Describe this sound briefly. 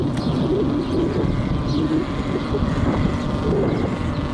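Outdoor ambience: a steady low rumble of wind on the microphone.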